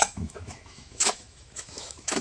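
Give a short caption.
A person chewing and tearing roasted water deer rib meat off the bone, with irregular small crunches and snaps, faint.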